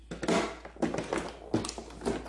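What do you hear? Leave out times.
A single plastic click.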